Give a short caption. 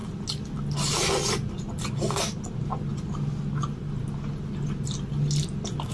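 Wet squelching and squishing of a hand kneading and mixing rice with palak curry on a steel plate, in many short irregular strokes over a steady low hum.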